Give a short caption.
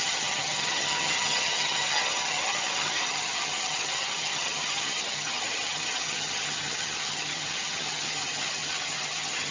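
Vertical band sawmill running, its blade cutting lengthwise through a mahogany log with a steady hissing whir.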